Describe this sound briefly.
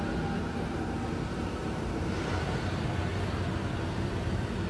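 Steady rumble of trains and road traffic.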